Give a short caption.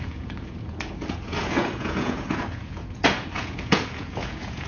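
A package being torn open by hand: paper, packing tape and plastic wrapping rustling, crinkling and tearing in irregular short crackles.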